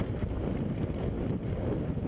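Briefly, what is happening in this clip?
Mountain bike riding over a gravel road with wind on the microphone: a steady low rumble of wind and tyres on gravel, with many small ticks and rattles from the bike.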